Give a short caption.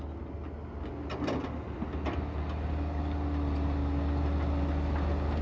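Kobelco SK120-1 excavator's diesel engine running, with a series of sharp knocks and clanks over the first two-thirds as it works the bucket and load.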